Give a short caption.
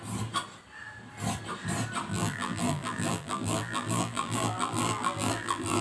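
Scissors cutting through several layers of folded dress cloth on a table.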